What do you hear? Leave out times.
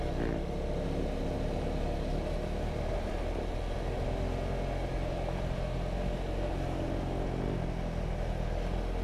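KTM 390 Adventure's single-cylinder engine running under way on a gravel road.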